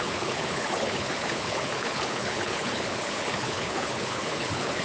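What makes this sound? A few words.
stream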